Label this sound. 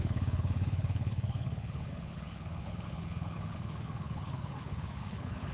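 engine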